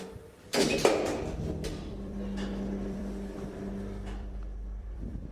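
DEVE hydraulic elevator starting after the down button is pressed: a click, then a louder clunk about half a second in, followed by the steady low hum of the elevator's hydraulic machinery running.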